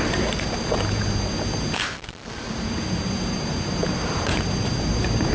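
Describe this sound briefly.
Sharp plastic clicks and clacks of a Lego bolt-action pistol as its parts are handled and its mechanism is worked.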